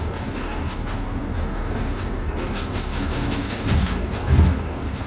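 Charcoal stick scratching across drawing paper in quick back-and-forth strokes, shading and hatching. Two dull thumps come about three and a half seconds in.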